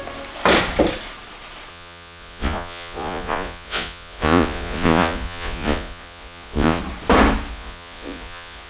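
A wooden door being manoeuvred and laid flat on supports: a series of separate wooden knocks and bumps, the loudest about seven seconds in.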